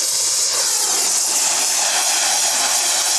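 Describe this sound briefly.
Two-valve gas welding torch burning with a steady, loud hiss as its flame is played over beef hooves to singe them.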